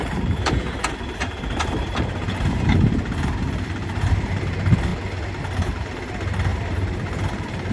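Farm tractor's diesel engine running at low speed, with a handful of sharp clicks between about a half and two seconds in.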